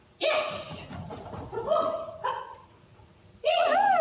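Dog barking during an agility run: a loud sharp bark about half a second in, then two shorter barks around two and two and a half seconds. A loud high voice sliding up and down in pitch begins near the end.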